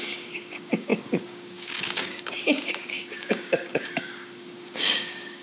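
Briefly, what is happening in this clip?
A dog and a kitten moving about right at the microphone: scattered soft taps and scuffs, with three short breathy puffs, over a faint steady hum.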